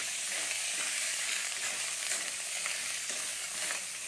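Ginger paste sizzling and frying in hot oil with whole spices in a metal kadai, a steady crackling hiss, with a flat metal spatula stirring and scraping the pan now and then.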